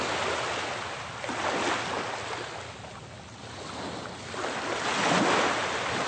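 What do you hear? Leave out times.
Ocean surf.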